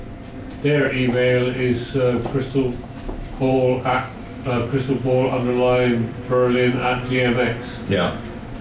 neoscenes: Rod, Magnús, and I